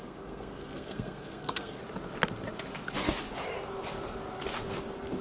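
A few light clicks and taps over a faint steady hum, with a brief rustle of handling noise about three seconds in as the handheld camera is swung around.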